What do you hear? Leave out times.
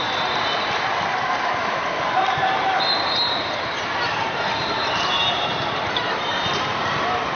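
The general din of a busy indoor volleyball hall: many overlapping voices of players and spectators across several courts. Through it come volleyballs bouncing and being struck, and short high squeaks of sneakers on the court.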